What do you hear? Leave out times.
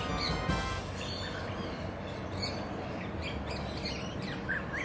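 Birds calling in a netted aviary.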